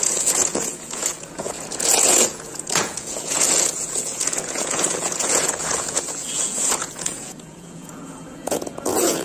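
Thin plastic courier mailer bag crinkling and rustling in irregular handfuls as it is handled and a plush toy is pulled out of it. The loudest crackle comes about two seconds in.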